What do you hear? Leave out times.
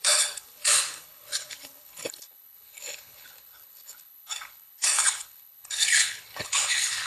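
A metal spoon stirring chopped tomato chutney in a glass bowl and scraping it out onto a plate: irregular clinks and scrapes of metal on glass, coming in short runs with pauses between them.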